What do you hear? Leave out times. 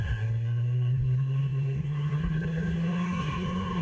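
IAME X30 125cc two-stroke single-cylinder kart engine at racing speed, its pitch rising along the straights and falling into the corners, lap after lap.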